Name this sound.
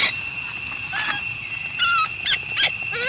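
monkey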